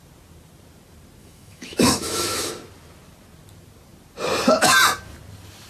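A person coughs loudly twice, once about two seconds in and again about four and a half seconds in.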